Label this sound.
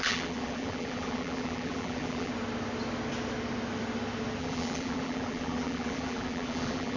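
machine hum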